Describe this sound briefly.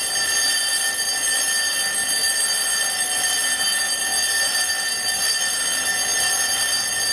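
Level-crossing electric bell (Rassler) ringing continuously as a warning that a train is due.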